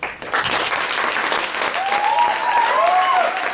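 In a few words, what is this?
audience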